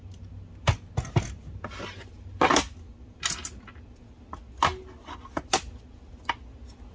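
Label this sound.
impact driver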